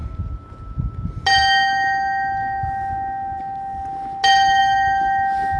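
A small carillon bell on a clockwork tower struck twice, about three seconds apart, on the same note; each strike rings on and fades slowly.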